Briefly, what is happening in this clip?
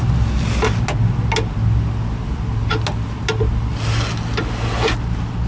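13 mm ratcheting spanner working on a brake caliper bolt: scattered sharp ticks of the ratchet, with two short rasping stretches, over a steady low hum.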